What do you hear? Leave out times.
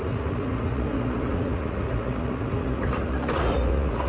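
Caterpillar 316E L excavator's turbo diesel engine running steadily under the operator's hydraulic work, heard from inside the cab.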